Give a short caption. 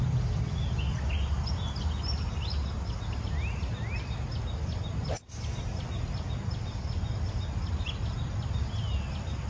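Birds chirping over a steady low wind rumble on the microphone.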